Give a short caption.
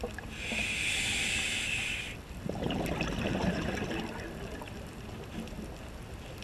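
Scuba diver breathing through a regulator underwater.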